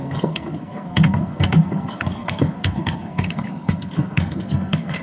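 A string of irregular light clicks and taps, a few each second, from fishing tackle being handled in a small boat.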